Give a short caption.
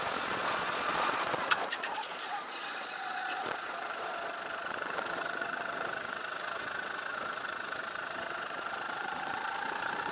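Engine of a small single-seat racing car heard from the cockpit at racing speed, its pitch rising and falling as the revs change through the corners.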